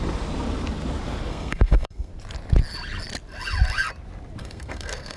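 Wind rumbling on the microphone, then a few sharp knocks and thumps, the loudest about one and a half seconds in, with faint high tones between them.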